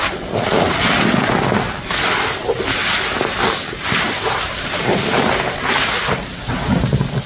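A sponge loaded with thick Fabuloso-and-dish-soap lather being squeezed and worked by hand, making wet, sudsy swishes in repeated uneven strokes.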